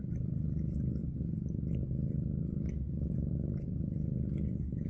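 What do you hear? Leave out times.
Maine Coon cat purring close to the microphone.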